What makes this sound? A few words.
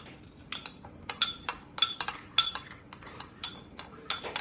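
spoon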